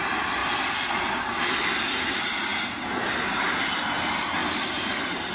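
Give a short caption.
A steam locomotive pulling a train away and passing close below, its exhaust and steam making a loud, continuous noise.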